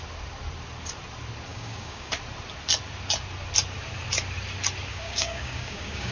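Sharp, irregularly spaced clicks, about ten in all, as fresh Cheongyang chili peppers are cut and added to a pot of ramen, over a low steady rumble.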